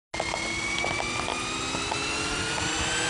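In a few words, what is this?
RC helicopter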